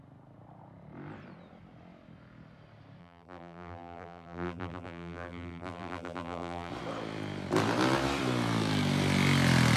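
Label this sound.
dirt bike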